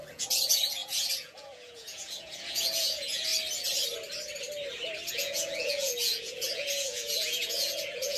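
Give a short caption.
Many caged ringneck doves cooing over and over, their repeated arched coos overlapping without a break, with small cage birds chirping continuously in a higher register above them.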